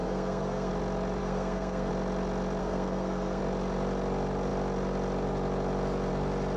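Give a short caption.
Car engine running just after a cold start in deep frost.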